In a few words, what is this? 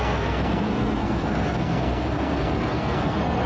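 bus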